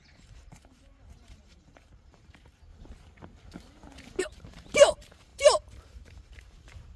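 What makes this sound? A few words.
footsteps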